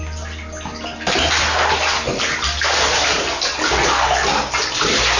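Water splashing and pouring in a bathtub as a French bulldog is washed, getting loud about a second in, over a steady low hum.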